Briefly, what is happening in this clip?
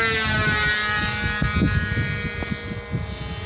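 RC model airplane engine buzzing overhead, its pitch sliding down and back up as the plane passes and changes throttle. Gusts of wind rumble on the microphone several times.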